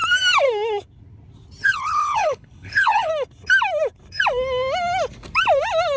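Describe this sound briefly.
Boxer dog whining in seven high-pitched cries, each sliding down in pitch, excited at the sight of an elk herd.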